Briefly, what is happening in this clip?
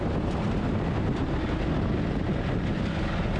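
Ford Crown Victoria race car's V8 engine running under steady load around a dirt track, heard from inside the stripped, roll-caged cabin, together with wind noise on the microphone.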